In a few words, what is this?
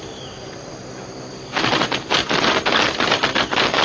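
bulbul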